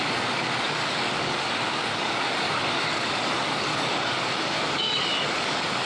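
Steady hiss of rain, with a brief high-pitched chirp about four and a half seconds in.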